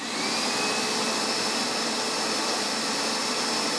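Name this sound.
carpet cleaner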